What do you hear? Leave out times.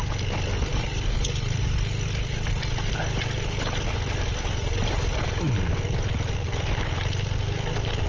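Mountain bike rolling down a rough, steep road, heard as a steady wind and road rumble on an action camera's microphone.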